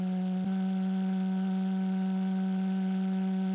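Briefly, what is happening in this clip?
Propane-fuelled pulse jet engine with a thermal cracker coil running with a loud, steady droning tone.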